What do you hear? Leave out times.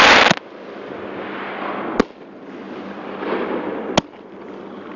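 6-inch consumer artillery shells being fired one after another.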